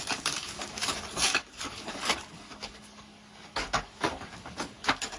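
Wooden furniture cracking and splintering as it is crushed by the compaction plate in the hopper of a Faun Variopress refuse truck body. The sharp cracks come irregularly, the loudest a little past halfway, over a steady mechanical hum.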